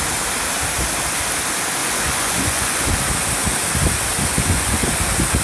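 Water pouring over a stepped stone weir and down a tall waterfall, giving a steady rushing noise. Irregular low rumbles of wind on the microphone come in from about halfway through.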